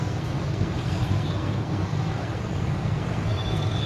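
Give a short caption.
Steady low mechanical hum under a hiss of background noise, with a few faint, short, high-pitched tones now and then.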